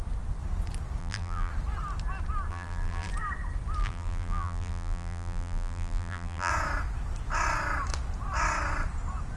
Noisy crows calling and responding, quiet Japanese bush warblers and other birds, children playing and other human sounds heard over the rumble of vehicles and aircraft on a Sunday at noon in Ichimiyake, Yasu City, Shiga Prefecture, Japan. Recorded on a Sony PCM-M10 with small omnidirectional mics attached to a bicycle handlebar bag. See details are and photos at Shiga Rivers.
Shiga-ken, Japan, March 2018